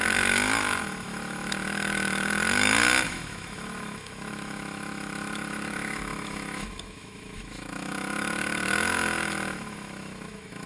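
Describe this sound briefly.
Yamaha YFZ450 quad's single-cylinder four-stroke engine running under load, its revs rising and falling with the throttle.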